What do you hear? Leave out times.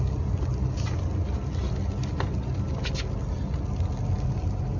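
Chicken legs sizzling on a wire grill over hot charcoal, with a few sharp pops and crackles.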